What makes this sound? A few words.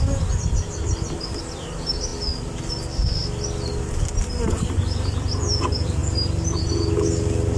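honeybees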